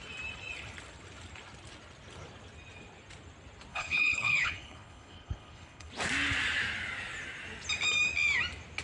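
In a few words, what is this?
bird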